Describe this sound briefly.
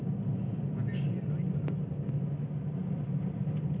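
Steady low drone of a car's engine and tyres, heard from inside the cabin while driving on a wet road.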